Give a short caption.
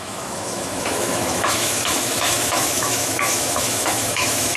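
Ginger slices sizzling in hot oil in a stainless steel wok.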